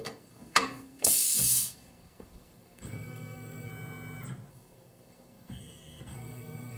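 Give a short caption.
Tormach PCNC 1100 CNC mill: a short sharp hiss of compressed air from the power drawbar as the tool holder is clamped into the spindle.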